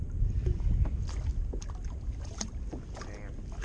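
A spinning reel being cranked in from a kayak: scattered small clicks and knocks over a steady low rumble of wind and water, with a sharp click a little past halfway and a brief squeak near the end.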